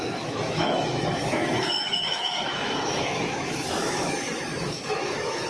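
Steady, dense machinery noise from a concrete sleeper production line, with a brief high-pitched squeal about one and a half seconds in.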